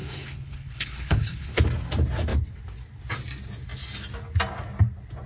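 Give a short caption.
Irregular clicks and knocks of things being handled and set down.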